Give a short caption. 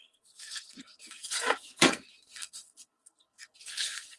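Paper rustling and sliding as the pages and cover of a spiral-bound notebook are pressed and turned by hand.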